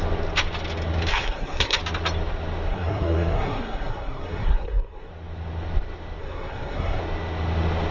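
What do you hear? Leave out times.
A skid steer's diesel engine runs steadily while it takes the weight of a lift axle hung on chains under a truck frame.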